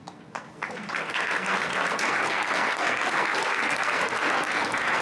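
An audience claps. It starts with a few scattered claps, swells into full applause about a second in, and holds steady after that.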